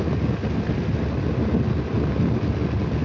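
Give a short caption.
BMW R1200GS boxer-twin engine running at road speed, with wind noise on the microphone.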